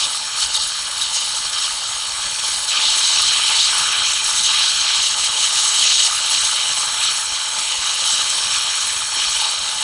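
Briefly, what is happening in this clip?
Flame of an oxy-fuel gas torch hissing steadily as it heats a steel part.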